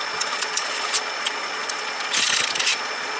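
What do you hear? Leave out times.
Scattered clicks, scrapes and short creaks from the fiberglass body shell of a John Deere RX95 riding mower being worked and lifted off its frame by hand.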